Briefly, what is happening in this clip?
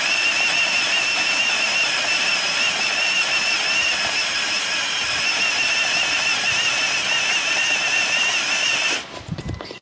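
Electric motors and gear train of a LEGO Technic 42129 Mercedes-Benz Zetros trial truck whining steadily as it drives, the pitch wavering slightly with load.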